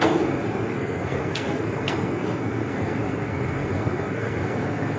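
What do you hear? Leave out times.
Metal skimmer clanking against a wok of deep-frying fish.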